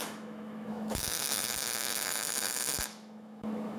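MIG welder arc crackling in bursts as tack welds are laid on a bracket: a burst cutting off just after the start, a longer one of about two seconds from about a second in, and another beginning at the very end. A steady hum continues underneath.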